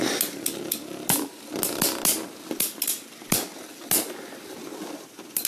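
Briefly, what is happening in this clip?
Two metal-wheeled Beyblade spinning tops clattering in a plastic stadium bowl.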